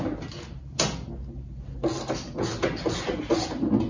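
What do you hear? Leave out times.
Scattered light clicks, knocks and rustles of hands handling a tipped-up two-stage snowblower.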